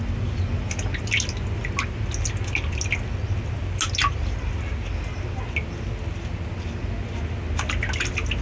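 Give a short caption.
Water dripping and pattering in scattered, irregular drops as a wet sponge washes a baby monkey, with a low steady hum underneath.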